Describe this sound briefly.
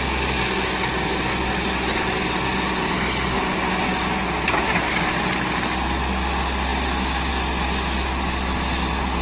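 JCB 16C-1 mini excavator's diesel engine running steadily under load while its arm and bucket dig and dump soil, the engine note shifting pitch a few times as the load changes.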